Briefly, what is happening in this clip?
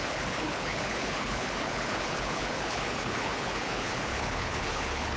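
Heavy rain pouring down onto wet ground and puddles: a steady, even hiss that starts abruptly.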